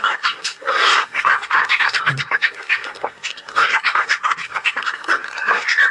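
Close-miked eating sounds from a mouthful of noodles: wet chewing and slurping, with many quick mouth clicks and smacks and a louder slurp about half a second in.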